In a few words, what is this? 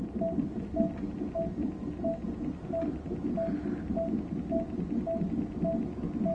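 medical monitor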